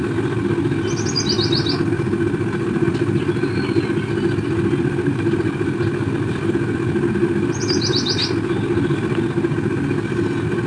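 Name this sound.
background ambience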